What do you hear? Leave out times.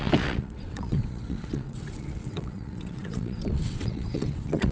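Small waves lapping and knocking against the plastic hulls of two kayaks sitting side by side, with irregular clicks and knocks over a low rumble of wind on the water.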